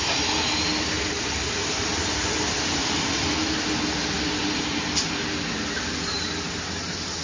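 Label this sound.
train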